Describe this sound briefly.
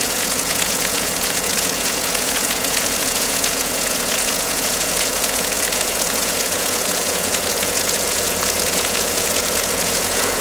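Steady, even high hiss of a quiet snowy night.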